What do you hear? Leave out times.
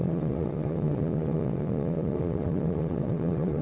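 Steady cabin noise of a jet airliner in flight, heard from a window seat: a constant rush of engine and airflow with an even low hum underneath, unchanging throughout.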